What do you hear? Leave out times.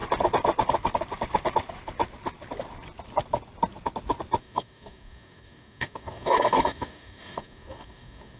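Fishing reel being cranked in spurts, faint: runs of quick ticking, one fast stretch that slows to spaced ticks, with a couple of single sharp clicks.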